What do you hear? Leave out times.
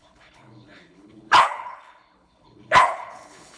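West Highland white terrier barking over and over, sharp excited barks in irregular runs of one to three, about a dozen in all, as it wants to play with another dog.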